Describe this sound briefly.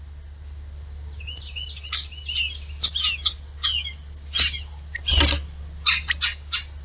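Wild songbirds chirping and calling throughout, with runs of quick repeated notes, over a steady low hum. A few sharp knocks break in.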